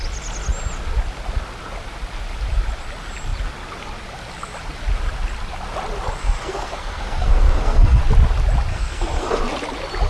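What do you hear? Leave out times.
River current flowing and lapping.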